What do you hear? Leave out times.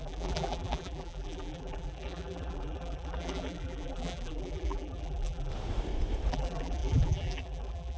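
Handling and rustling noises: scattered clicks and soft rustles.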